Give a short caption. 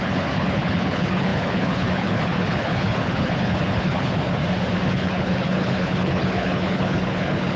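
John Deere 7750 self-propelled forage harvester running steadily while chopping ear corn. A constant engine hum sits over a broad rushing noise.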